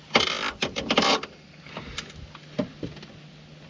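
A nylon zip tie being pulled tight through its ratchet by hand: a zipping rasp about half a second in, then a quicker ratcheting zip around a second in, followed by a few light clicks.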